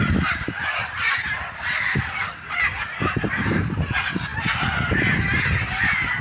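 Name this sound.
parrot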